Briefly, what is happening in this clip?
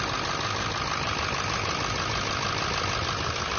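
1999 Ford F450 dump truck's engine idling steadily under the open hood, with a steady high whine over the idle.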